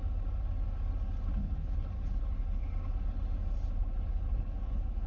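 Tractor-trailer's diesel engine running at a steady speed, a deep, even drone.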